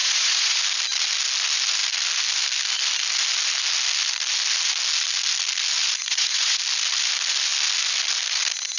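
A steady high-pitched hiss full of fine, dense crackles, with no low end, from outdoor sound played back fast in a time-lapse. There are a few sharper clicks, about a second in, six seconds in and near the end.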